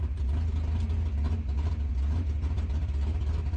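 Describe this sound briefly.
Drag-racing Camaro's engine running with a loud, steady low rumble, heard from inside the car.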